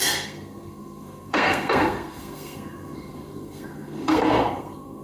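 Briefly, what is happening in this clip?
A frying pan being shifted on a gas stove's burner grate, with a plate handled beside it: four separate clattering knocks.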